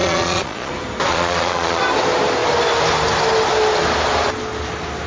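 Semi-trailer trucks passing at highway speed: engine and tyre noise with a steady tone that slowly falls in pitch as each truck goes by, heard in short clips with abrupt cuts between them.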